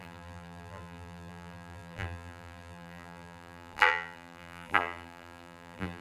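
Four sharp knocks of kitchenware being set down and moved on a granite countertop, the loudest two about three and a half and four and a half seconds in, each ringing briefly, over a faint steady low hum.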